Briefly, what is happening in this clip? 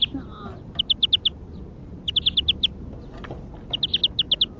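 European greenfinch singing.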